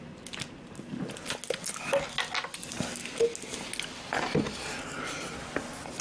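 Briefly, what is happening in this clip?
Eating sounds picked up by a close microphone.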